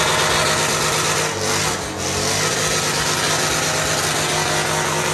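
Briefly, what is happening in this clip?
Motorcycle engine held at high revs during a burnout.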